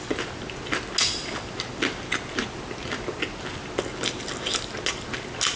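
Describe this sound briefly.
Crisp fried chicken being bitten and chewed close to the microphone: a run of sharp, irregular crunches.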